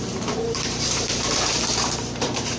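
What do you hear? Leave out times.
Plastic packaging crinkling in irregular crackles as tapioca starch is poured from its bag into a plastic bowl and the bag is handled.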